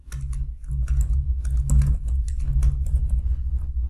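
Computer keyboard typing: a quick, uneven run of key clicks as a line of code is typed, over a faint steady low hum.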